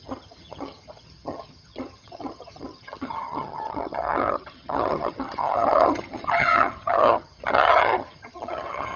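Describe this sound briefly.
Broody hen clucking and squawking in protest as she is lifted off her nest, with rustling of the wood-shavings bedding throughout.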